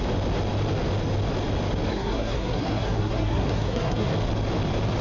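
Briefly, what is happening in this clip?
BMW R1200GS boxer-twin motorcycle running steadily at road speed, a constant low engine drone under loud, even rushing noise.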